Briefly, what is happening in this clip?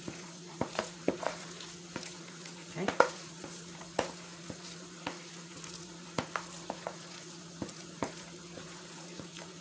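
Plastic spoon stirring mashed potatoes in a bowl.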